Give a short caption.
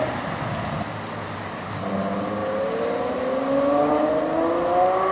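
Ferrari 812 Superfast's V12 accelerating away, its pitch climbing.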